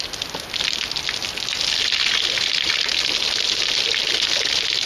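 Water pouring out of a tipped plastic gallon milk jug and splashing below. The pour builds from about a second in and is full and steady from about two seconds on.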